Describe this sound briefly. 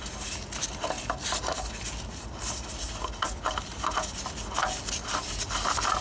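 Close handling noise from a thin plastic glove rubbing and knocking near the microphone while a new oil filter is screwed in by hand: rustling with scattered sharp clicks.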